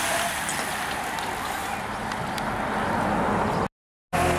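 Steady rushing noise of a passing road-race bunch and its traffic, broken near the end by a brief dropout to silence, after which a motorcycle engine runs with a low steady hum.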